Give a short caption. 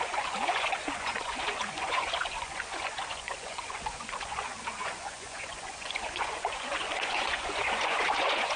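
Water noise.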